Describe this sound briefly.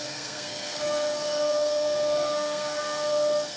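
CNC router spindle whining steadily at a high pitch as its bit carves a wooden bed panel.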